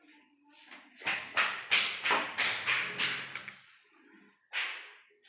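Handling noise on a kitchen counter: a run of quick scrapes and rustles for about two and a half seconds, then one more short scrape about four and a half seconds in.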